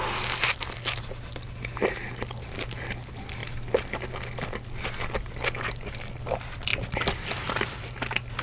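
Close-miked biting into and chewing a giant Italian sub sandwich: a bite near the start, then many small crunches and wet mouth clicks. A steady low hum runs underneath.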